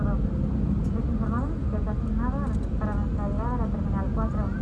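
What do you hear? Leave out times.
Airbus A320 cabin noise while taxiing: a steady low rumble from the idling engines and the rolling aircraft, with a voice talking over it almost throughout.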